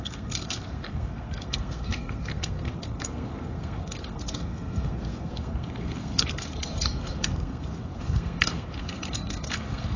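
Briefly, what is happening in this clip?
Cats chewing and crunching food: a scatter of small sharp clicks and crunches throughout, over a steady low rumble.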